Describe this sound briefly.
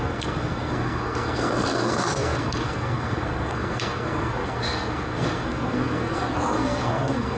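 Eating at a table: chewing and scattered light clicks of metal chopsticks against dishes, over a steady low hum of room noise.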